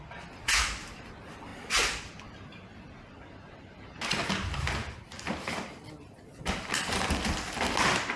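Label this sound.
cardboard box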